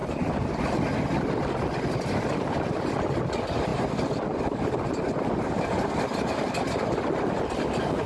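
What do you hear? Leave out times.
Passenger train running at speed: a steady, loud noise of wheels on the rails and rushing air, heard from an open carriage doorway.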